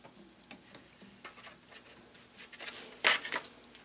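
Small metal clicks and clinks as a lathe compound slide's crank handle is worked onto its keyed shaft, with a louder cluster of clinks about three seconds in.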